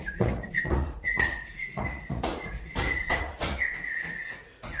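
A high steady whistle held on one note, wavering slightly in pitch, over quick rhythmic stomps of dancing feet on a tiled floor, about three to four a second.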